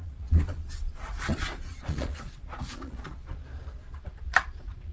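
Light knocks, clicks and rubbing as a Kamrui AK1PRO mini PC is handled and a cable is plugged into its back. The sharpest clicks come at the very start and about half a second in, with another near the end.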